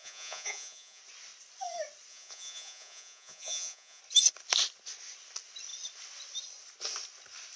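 Dog whining and whimpering in short bursts, impatient to be taken for a walk as the owner reads it. A brief whine comes about one and a half seconds in, and a few sharp clicks about four seconds in are the loudest sounds.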